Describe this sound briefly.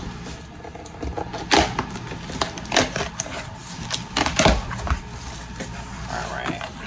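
Cardboard shipping box being handled and opened: about five sharp knocks and taps, with rustling between them.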